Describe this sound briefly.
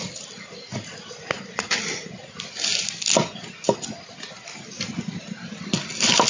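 Dry, papery skin of a small red onion being scraped and torn off with a large knife on a wooden board.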